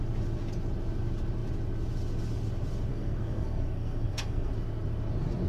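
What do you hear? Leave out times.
Running sound heard inside JR Hokkaido diesel railcar KiHa 182-501 (KiHa 183 series, 500 subseries): its high-output DML30HSJ 12-cylinder diesel engine droning steadily together with the rumble of wheels on track.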